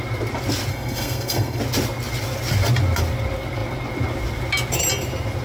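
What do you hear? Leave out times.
Metal spoon and lid clinking against a pan while cabbage is stirred, over a steady low hum.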